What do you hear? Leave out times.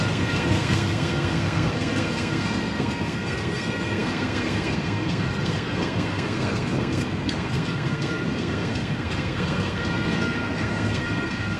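Union Pacific double-stack container train rolling past: a steady rumble and clatter of freight car wheels on the rails, with a faint steady high-pitched ring.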